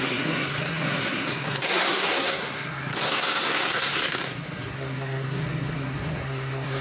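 Masking tape being pulled off the roll and laid along a truck's bed rail, with two long rasping pulls about one and a half seconds in and again a second later. A steady low mechanical hum runs underneath.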